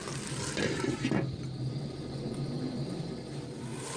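Aubergine and potato curry sizzling in a pan as it is stirred with a spatula, with two sharp knocks against the pan about a second in. After the knocks the sizzle goes quieter and duller, and louder sizzling returns near the end.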